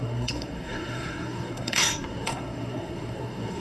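A few light clicks from a small metal dental probe as it touches down, the one about two seconds in a brief metallic clink, over a steady low hum.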